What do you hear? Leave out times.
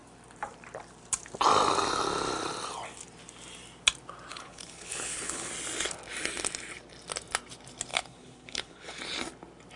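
Close-up eating sounds: biting, crunching and sucking on the shell and legs of raw soy-marinated swimming crab (ganjang gejang), with many short sharp cracks and wet chewing.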